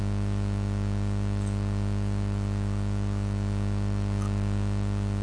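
Steady low electrical hum from the recording setup, with two or three faint ticks.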